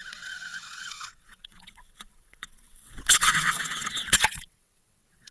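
Water rushing against an underwater action camera's housing, then a louder second and a half of splashing and knocks about three seconds in as the camera is handled at and above the surface.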